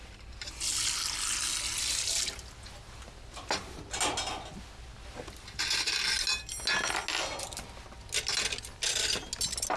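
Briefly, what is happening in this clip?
Kitchen washing-up.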